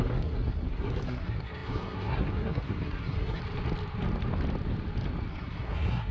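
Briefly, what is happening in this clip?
Wind buffeting the microphone of a camera on a gravel bike moving at race pace, over the steady rolling noise of bike tyres on a gravel road.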